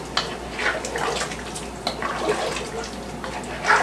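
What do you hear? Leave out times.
Wooden spoon stirring chunks of beef in broth in a Dutch oven: irregular swishing and sloshing of liquid, with a few light knocks of the spoon against the pot.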